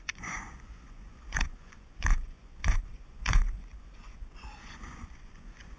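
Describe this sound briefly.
Ice-climbing gear knocking on waterfall ice: a few light clicks.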